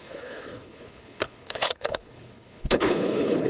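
A Sig Cross .308 Winchester rifle with a muzzle brake and no suppressor fires a single shot about two and a half seconds in; the report is the loudest sound and dies away over the following second. A few sharp clicks come shortly before the shot.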